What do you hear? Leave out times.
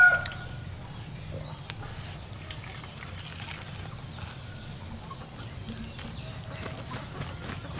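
Roosters crowing several times.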